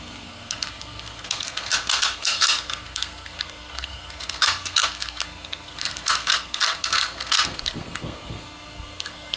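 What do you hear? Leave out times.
Megaminx puzzle being turned by hand: its plastic faces click and clack in quick bursts of several turns, with short pauses between the bursts.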